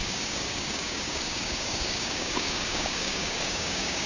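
Rain-swollen mountain river rushing over rocks below a bridge: a steady, even rush of white water.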